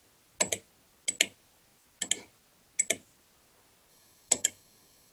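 Computer mouse clicking: five quick double clicks spread about a second apart, against near silence.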